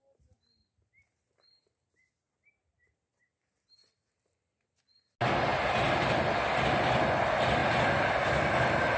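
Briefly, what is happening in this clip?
A few faint, short high chirps in near silence.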